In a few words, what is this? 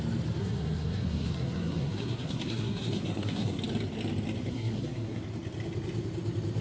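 car engine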